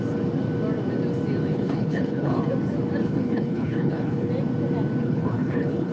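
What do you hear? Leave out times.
Jet airliner cabin noise on final approach: a steady rush of engines and airflow heard from inside the cabin.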